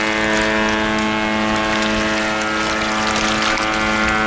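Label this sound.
ship horn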